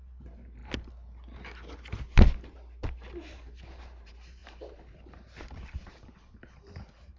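Handling noise from a camera being picked up and carried: scattered knocks and rustling, with one loud thump about two and a half seconds in.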